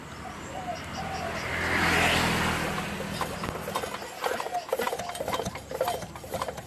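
A motor vehicle's engine passes, swelling to its loudest about two seconds in and then fading, followed by scattered light clicks and knocks.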